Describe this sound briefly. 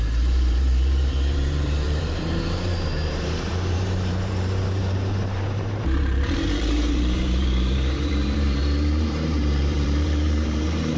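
Cummins diesel pickup accelerating hard, its engine note climbing and dropping back several times as it shifts up.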